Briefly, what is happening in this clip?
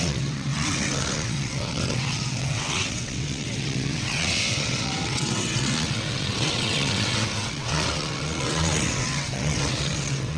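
Motocross dirt bike engines revving and running steadily as several bikes race around the track and over jumps, with voices in the background.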